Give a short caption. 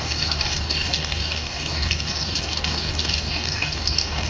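Water trickling steadily, as from a garden pond, with a faint low hum underneath.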